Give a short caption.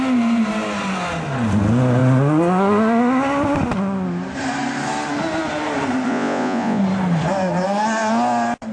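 Rally cars at full attack on a special stage, in short clips cut together. The engines rev hard and fall away again and again through gear changes and braking, with tyres skidding on the loose surface.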